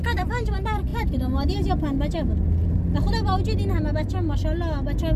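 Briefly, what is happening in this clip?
A car driving, heard from inside the cabin: a steady low road and engine rumble under a person's voice that runs almost the whole time.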